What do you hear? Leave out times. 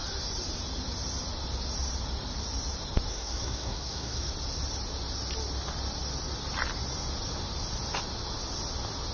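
Steady high-pitched chorus of tropical forest insects, pulsing evenly throughout, over a low rumble.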